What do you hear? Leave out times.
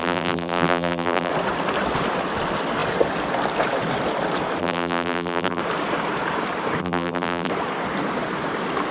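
River water rushing steadily, with a few faint short clicks over it.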